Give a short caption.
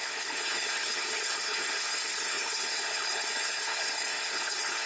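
Metal lathe running with its four-jaw chuck spinning while a new turning insert cuts steel.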